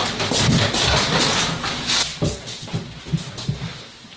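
Scattered knocks and thumps of a wooden nightstand being carried and set down, with footsteps on the floor; the sounds grow fainter toward the end.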